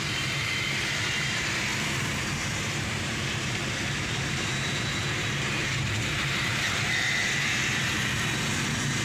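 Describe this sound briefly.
Steady in-cabin noise of a car driving at speed: a low engine hum under the rush of tyres on the road.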